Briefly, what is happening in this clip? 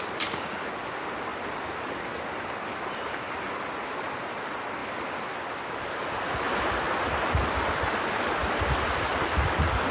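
Steady rush of a shallow river running over stones through a riffle.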